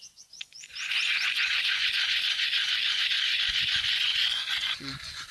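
Freshwater mussel shell rubbed hard against a wet stone: a rough scraping in quick, regular strokes that starts about a second in and stops near the end, as the shell's back is ground through to make a hole.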